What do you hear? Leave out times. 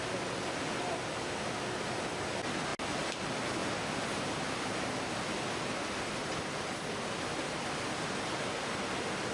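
Steady, loud din of a fish-processing line on a factory ship: conveyor machinery running and water spraying over the belts.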